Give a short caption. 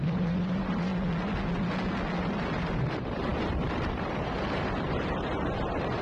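Wind rushing over the microphone of a vehicle moving along a road, with steady road noise.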